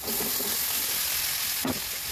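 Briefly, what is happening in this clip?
Food frying in hot oil in a steel wok, a steady sizzle. Several sharp knocks come through it.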